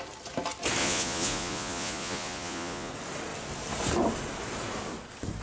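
A few light knocks of wooden boards being handled, then an empty Norwesco 1550-gallon HDPE plastic water tank being pushed and slid across wooden boards: a steady scraping rush, with a louder scrape about three and a half seconds in.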